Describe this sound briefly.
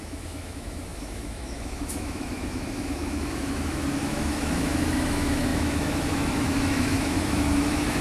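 Chiba New Town Railway 9200 series electric train approaching along the platform and passing close, its rumble growing steadily louder.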